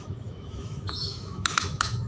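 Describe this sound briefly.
Birds chirping.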